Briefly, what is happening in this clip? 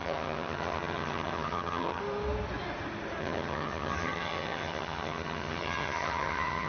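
Indoor swimming pool hall din.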